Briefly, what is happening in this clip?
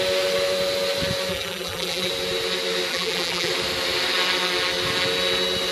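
Quadcopter's electric motors and propellers running in flight: a steady hum with a thin high whine above it.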